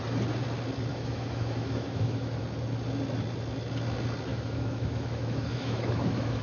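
A boat's engine running with a steady low drone.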